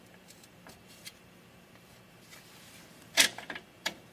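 Sharp metallic clicks and clinks of nuts and the front fender stays being handled on the tricycle's front axle bolts: a quick cluster about three and a half seconds in, then one more click.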